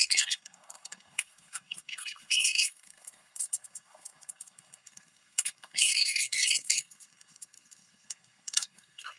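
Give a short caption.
Silicone spatula scraping wet salad out of bowls onto a serving tray: a few short, faint bursts of scraping and squelching, with small clicks between them.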